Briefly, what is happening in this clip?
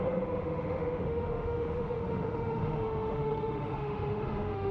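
Metro train running through a tunnel. Dense rolling rail noise starts suddenly over a low hum, with a whine that slowly drops in pitch.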